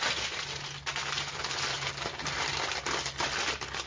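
Diamond painting kit's packaging crinkling as it is handled, with irregular rustles and crackles throughout.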